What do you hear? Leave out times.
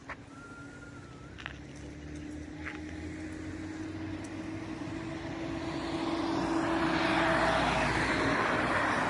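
Road traffic: cars passing close by one after another.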